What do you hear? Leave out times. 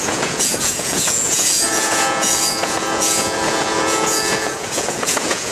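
Passenger train running on the rails with steady wheel noise and clickety-clack over the rail joints.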